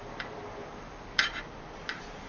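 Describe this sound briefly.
Irregular sharp ticks, about thirty at uneven spacing and varying strength, from an ultrasonic probe tip pressed onto a metal box during ultrasonic oscillation, over a steady faint hiss.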